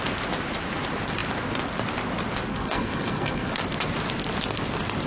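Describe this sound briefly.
Open wood fire crackling with scattered sharp pops as meat roasts over it on a stick. The sound is faint.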